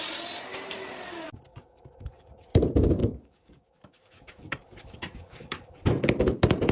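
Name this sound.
table saw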